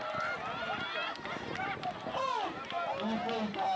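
Several voices of children and adults overlapping, calling out to one another, with one rising and falling call about two and a half seconds in.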